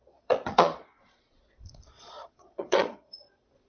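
Pontiac G6 hood being unlatched, lifted and propped open: a couple of sharp metallic clicks about half a second in, a dull low thud near two seconds, and a sharp clack about three seconds in as the prop rod is set.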